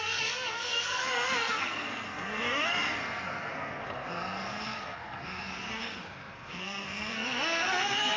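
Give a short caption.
Two-stroke nitro glow engine of a 2WD radio-controlled truck revving up and down as it drives and spins, its high pitch rising and falling again and again.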